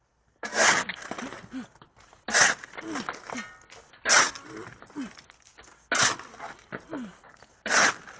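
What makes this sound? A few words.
pickaxe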